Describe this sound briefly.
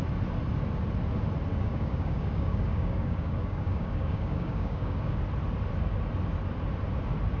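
Steady road noise inside a car's cabin at freeway speed: a low rumble of tyres and engine, with a faint even hum above it.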